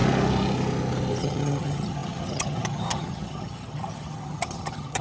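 A motor vehicle's low hum fading away as it passes, with two quick runs of three sharp clicks around the middle.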